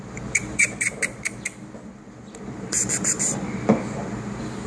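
Bulldog gnawing a deer antler: hard clicks of teeth on antler, a quick run of them about half a second in and a tight cluster around three seconds in, followed by a duller knock.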